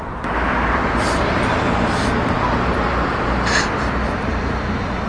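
Steady low hum of city traffic, with three faint, short hissy sounds.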